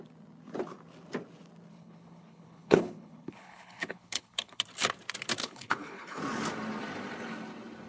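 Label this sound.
car engine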